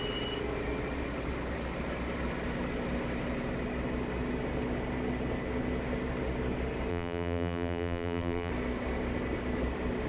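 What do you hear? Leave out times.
Scania CN230UB bus on the move, heard from inside the passenger saloon: steady engine and road noise with a constant high whine.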